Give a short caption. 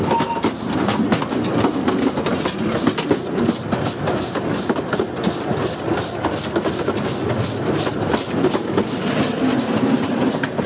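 A 15-inch gauge miniature steam locomotive hauling its train along the track, heard close up from the coach behind it: a steady, even rhythm of beats over the continuous running noise of wheels on rail.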